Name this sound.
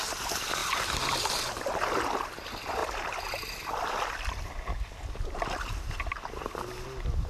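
rustling reeds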